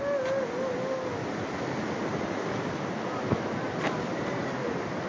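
Fast river current rushing over rocks and rapids: a steady wash of water noise. A faint wavering pitched call comes through it twice, and there are a few faint clicks.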